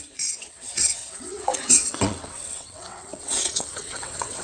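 Forks clinking and scraping against metal plates as instant noodles are twirled and eaten, in scattered irregular taps and scrapes.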